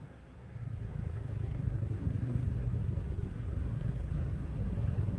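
Motor vehicle engine on a city street: a low, steady drone that swells about half a second in and then holds.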